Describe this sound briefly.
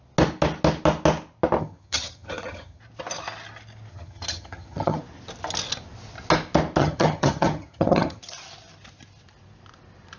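Runs of sharp metallic taps and clinks as a stiff metal-wire plant-label stake is tapped straight against a wooden workbench. The taps come in quick bursts of several strokes, with short pauses between them.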